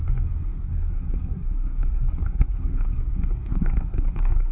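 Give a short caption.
A vehicle driving on a paved highway, heard from inside the cab.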